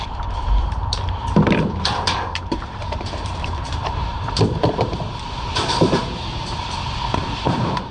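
Scattered clacks and knocks of an airsoft rifle and its magazine being handled after the magazine has run empty, over a faint steady tone.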